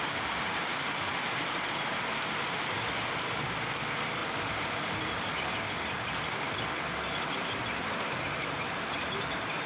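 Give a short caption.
O-gauge model freight cars rolling past on three-rail track: a steady rolling noise of wheels on the rails.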